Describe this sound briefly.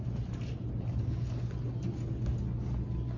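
Steady low hum in a small room, with scattered light clicks and scratches from young puppies scrabbling about on a blanket-lined wooden whelping box.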